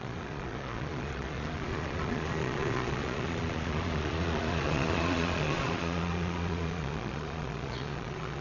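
A vehicle passing, its noise swelling to a peak about five seconds in and then fading, over a steady low hum.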